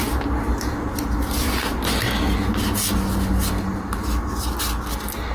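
Pokémon trading cards from a freshly opened Evolutions booster pack sliding and flicking against one another in the hands: faint, scattered soft clicks and rustles.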